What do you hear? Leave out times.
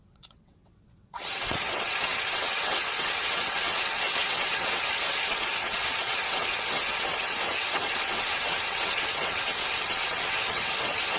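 Compressed air hissing from a blow nozzle with a steady high whistle, blowing dust out of a tractor's air filter.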